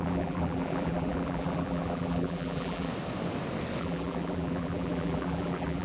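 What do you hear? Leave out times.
Storm waves at a spring high tide surging and breaking over a harbour wall and steps, a steady heavy rush of surf, with wind gusting on the microphone.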